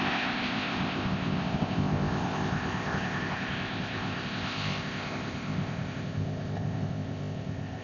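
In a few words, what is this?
ocean surf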